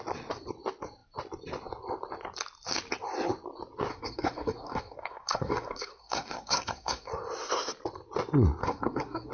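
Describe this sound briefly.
A man chewing a hand-fed mouthful of rice, omelette, dal and fried eri silkworm pupae close to the microphone: irregular wet chewing, crunches and lip smacks, with a couple of longer breathy sounds.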